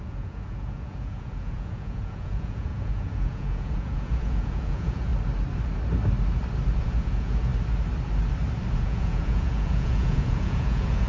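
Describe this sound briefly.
Car driving on a freeway.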